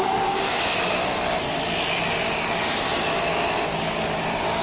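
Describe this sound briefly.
Dirt modified race cars' V8 engines running at speed around a dirt oval, several cars together in a loud, continuous drone.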